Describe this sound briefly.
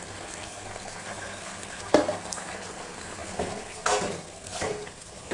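Chicken curry simmering in a metal pan, a steady bubbling hiss.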